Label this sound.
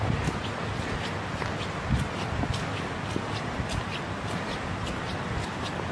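footsteps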